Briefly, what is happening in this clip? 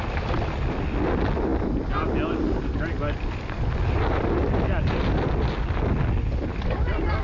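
Wind buffeting a helmet-mounted camera's microphone as a mountain bike rolls along a dirt singletrack, with steady trail noise underneath.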